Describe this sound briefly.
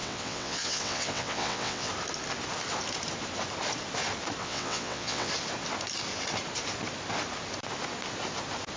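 Fingertips rubbing and scraping wet fire cement against a tin-can rocket stove.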